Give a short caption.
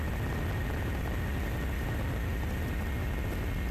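Helicopter engine and rotor noise, a steady, heavy drone with a constant high whine above it.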